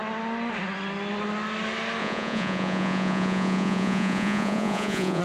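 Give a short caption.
Rally cars driven hard on a tarmac stage, their turbocharged four-cylinder engines revving up and falling back again and again through gear changes and corners. The note breaks off and jumps a few times, as one pass gives way to the next.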